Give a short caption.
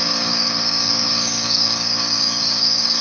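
Pressure washer running with a steady hum while its wand sprays a high-pressure water jet onto brick patio pavers.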